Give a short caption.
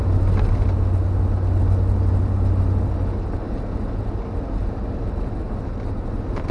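1952 Ford F1 truck driving on the road towing a loaded trailer.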